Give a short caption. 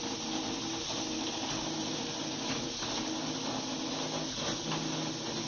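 Automated microgreen seeding machine running after the SEED button is pressed, its gantry seed dispenser at work.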